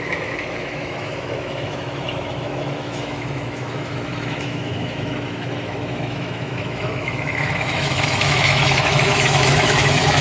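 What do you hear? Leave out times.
Live crab and lobster tank: a steady machine hum under running, circulating water.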